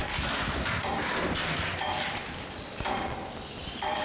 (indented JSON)
{
  "title": "Dubrovnik, July 1992, the city tower clock - winding up",
  "date": "1992-07-13 09:20:00",
  "description": "two big wheels turned around manually, 100x each every second day; an old man did it regularly during months of shelling",
  "latitude": "42.64",
  "longitude": "18.11",
  "altitude": "8",
  "timezone": "Europe/Zagreb"
}